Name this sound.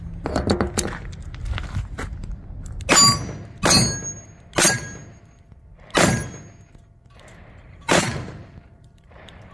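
revolver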